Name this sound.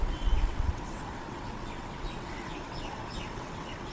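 background noise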